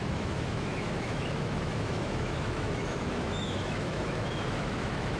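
Steady road traffic noise from trucks, buses, cars and motorbikes driving over a level crossing, with a few faint high chirps about three and a half seconds in.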